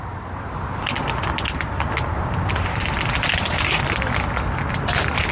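Plastic ice cream wrapper crinkling and crackling as hands pull it open, a run of sharp crackles starting about half a second in.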